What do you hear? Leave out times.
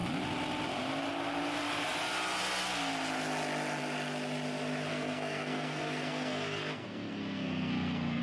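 Drag-racing cars at wide-open throttle on a quarter-mile pass.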